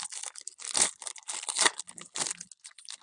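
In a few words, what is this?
card pack wrapper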